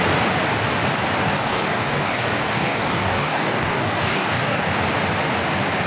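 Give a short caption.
Steady rush of running water from a mountain stream running high after heavy rain.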